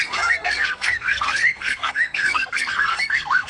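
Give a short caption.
Several dogs barking and yelping at once in a fast, unbroken stream of overlapping high barks, baying at a cornered lizard.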